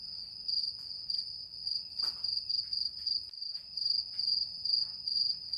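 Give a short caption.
Cricket chirping.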